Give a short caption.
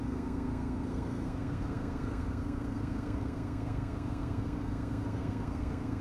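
Suzuki DR650's single-cylinder four-stroke engine running steadily at cruising speed under the rider.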